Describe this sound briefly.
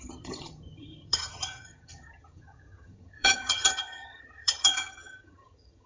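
Chickens clucking in the background.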